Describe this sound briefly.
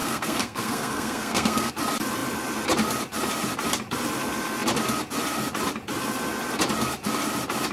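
Printer running through a long print job: a steady mechanical whir with frequent short clicks and a faint tone that comes and goes in a repeating cycle.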